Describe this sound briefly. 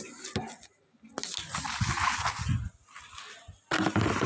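A phone being handled close up, with fingers rubbing and knocking against it: irregular scraping rustles and sharp clicks.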